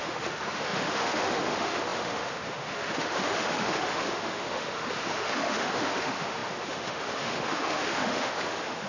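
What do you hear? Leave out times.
Small lake waves lapping at the shore.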